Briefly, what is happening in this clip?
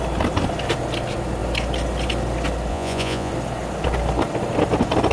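A small hand file scraping in short, irregular strokes along the edge of a lightsaber hilt's crown piece, dulling a sharp edge, with a brief lull part way through.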